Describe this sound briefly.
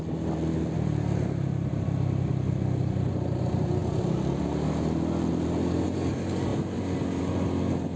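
Motorcycle engine running while ridden, its pitch rising and falling with the throttle.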